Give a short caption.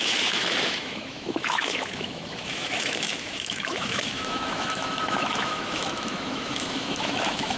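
Water hyacinth being pulled from a shallow pond by hand: water splashing and sloshing, with leaves rustling and many short crackles as the plants tear loose.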